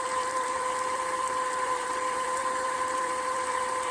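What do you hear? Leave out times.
Royal Dirt Devil hand vacuum running steadily while sitting in a puddle. Its motor gives an unchanging whine over a rushing hiss, with water spraying out of its exhaust.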